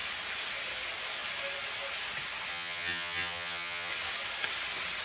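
Chicken pieces and sliced onions sizzling steadily in a stainless steel skillet as they brown, with a few faint clicks around the middle.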